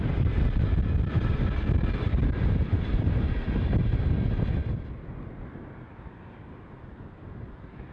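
Loaded freight train's boxcars rolling past at speed, a loud, heavy rumble of wheels on rail that cuts off suddenly about halfway through. A much quieter steady rush of wind on the microphone follows.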